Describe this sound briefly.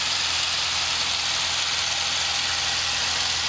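Volkswagen Beetle's air-cooled flat-four engine idling steadily.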